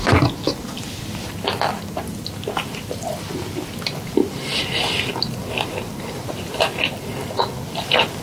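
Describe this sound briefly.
Close-miked biting and chewing of a chicken and mushroom sandwich on a toasted, grill-marked sub roll: quiet, scattered crunches and clicks from the crust and filling.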